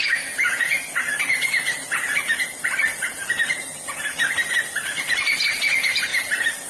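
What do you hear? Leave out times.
White-fronted nunbird singing.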